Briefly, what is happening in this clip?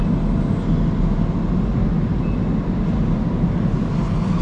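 Steady low rumble of indoor room noise with no distinct events.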